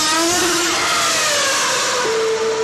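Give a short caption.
Formula 1 car engines at high revs, the pitch of each engine note rising and dropping with throttle and gear changes, in several short clips cut together.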